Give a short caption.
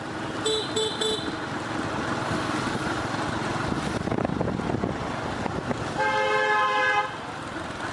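Busy motorbike and car traffic heard from moving in the flow: a steady mix of small engines and road noise that swells as vehicles pass.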